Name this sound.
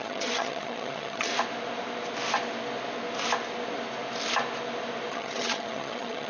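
knife chopping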